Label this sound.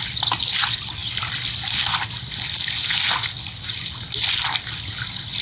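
water splashing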